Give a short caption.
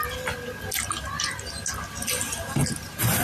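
Close-miked wet chewing and mouth smacks of a person eating seblak, soft chewy crackers in a spicy sauce. Several short, sharp smacks.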